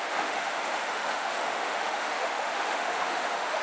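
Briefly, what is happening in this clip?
Shallow creek running over rock ledges, a steady rush of water.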